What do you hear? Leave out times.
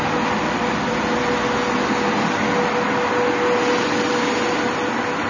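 Twin-head manual carpet washing machine running, its two motor-driven rotary brushes scrubbing a wet, soapy carpet: a steady motor hum with a constant whine over an even rushing noise.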